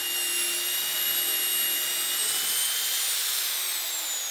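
Low-speed mixer drill running a hole saw into a solid-wood door, the motor whining steadily as the saw cuts. Near the end the whine falls in pitch as the drill slows under load.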